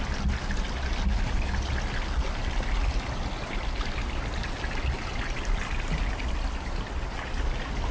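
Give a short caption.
Small stream trickling and babbling over stones.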